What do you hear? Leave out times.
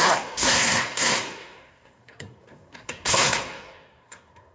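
A 1-inch-drive pneumatic impact wrench hammering on a truck wheel's lug nuts in four bursts with pauses between them. Each burst trails off as the air motor spins down.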